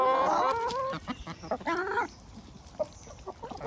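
Domestic hens clucking and calling in excitement over fresh herbs: a drawn-out call in the first second and another call rising in pitch about two seconds in, then quieter, with small scattered clicks.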